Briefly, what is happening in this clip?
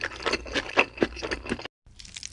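Close-miked eating sounds: spicy instant noodles being slurped and chewed.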